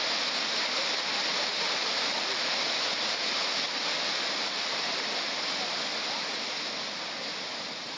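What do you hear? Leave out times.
Waterfall pouring over rocks close to the microphone.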